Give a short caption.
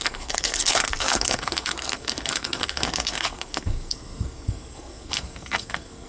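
Foil wrapper of a Panini Prizm basketball hobby pack crinkling and tearing open by hand.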